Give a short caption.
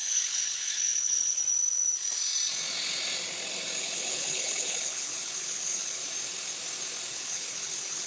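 Steam-cleaning extractor's vacuum hose and upholstery hand tool working a small fabric chair: a high-pitched whistling squeal from the suction that cuts in and out with each stroke.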